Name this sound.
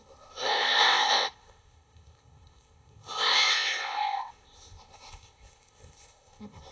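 goat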